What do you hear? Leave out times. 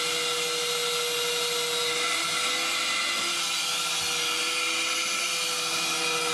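Vacuum cleaner motors running steadily.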